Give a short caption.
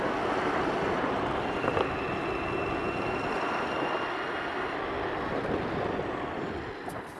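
Wind rush and rolling road noise of a homemade board travelling at about 35 mph on asphalt: a steady loud hiss.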